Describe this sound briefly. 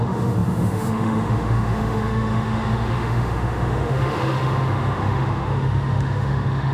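Fire truck air horn sounding a quick series of about eight short blasts, over the steady running of the truck's engine.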